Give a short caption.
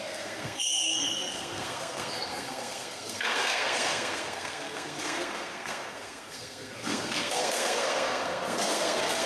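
A racketball rally on a squash court: the rubber ball is struck by the rackets and rebounds off the walls and wooden floor, with sharp echoing knocks.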